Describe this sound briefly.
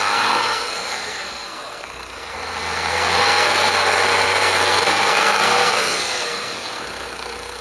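Toyota Land Cruiser 100-series 4x4 engine revving in surges while its tyres spin in snow, pulling the truck out of a roadside ditch.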